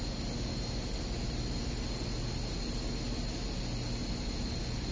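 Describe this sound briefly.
Loud, steady engine-room machinery noise aboard a ship: a deep rumble of running machinery with a constant high whine.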